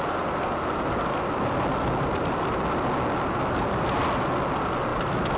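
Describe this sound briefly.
Steady road, wind and engine noise of a moving car, picked up by a dashcam's microphone as an even rushing hiss.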